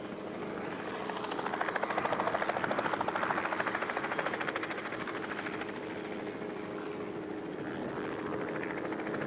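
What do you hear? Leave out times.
A helicopter and the B.E.2 biplane's engine sound together in flight.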